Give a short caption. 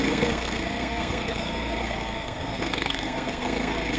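Enduro dirt bike engine running under a rider on a rocky trail, its revs rising and falling with the throttle, with clatter from the bike over loose stones.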